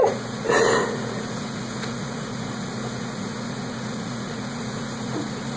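Steady low electrical hum, room tone with nothing else, after the last of an adult's playful drawn-out "whoa" dies away in the first half-second; a brief soft breathy sound comes about half a second in.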